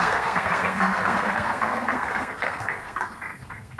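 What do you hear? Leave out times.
Audience applauding: a few scattered claps.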